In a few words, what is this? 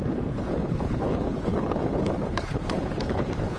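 wind noise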